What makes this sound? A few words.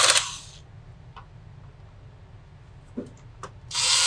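electric screwdriver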